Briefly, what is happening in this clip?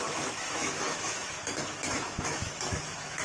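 Chopped onions and tomatoes sizzling in oil in a metal kadai, with a metal spatula scraping and clinking against the pan as they are stirred.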